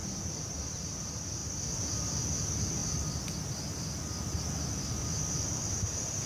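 Steady, high-pitched insect chirring in the open field, over a low rumble, with a few faint clicks near the end.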